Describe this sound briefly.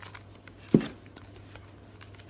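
Packaged stencils being handled and laid down one after another.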